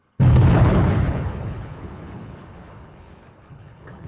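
Demolition blast of explosive charges at the base of a tall industrial chimney: a sudden loud bang about half a second in, with a deep rumble that fades over about three seconds.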